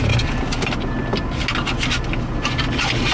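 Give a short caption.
Irregular light clicks and rattles of a plastic dashboard radio-mount bracket and its wiring harness being handled and fitted into the dash opening.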